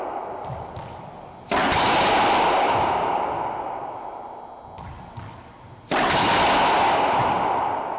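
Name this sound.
impact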